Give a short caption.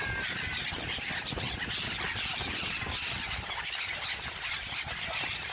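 A large flock of gulls calling constantly in short, squealing cries as they crowd around a hand offering food, over a steady low rumble of wind on the microphone.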